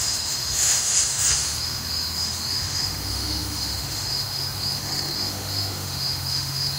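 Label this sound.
cricket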